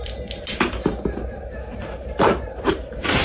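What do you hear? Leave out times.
Scissors snipping and scraping at the packaging of a small cardboard box: a handful of sharp, separate clicks.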